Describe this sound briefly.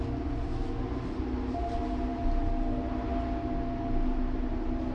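Steady droning hum: a low rumble under a layer of hiss.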